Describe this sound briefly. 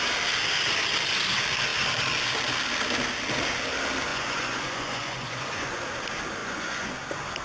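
Model train running on the layout.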